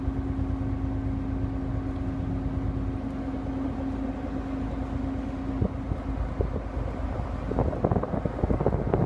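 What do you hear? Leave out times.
A boat's engine running at a steady speed, a deep rumble with an unchanging hum, while wind buffets the microphone.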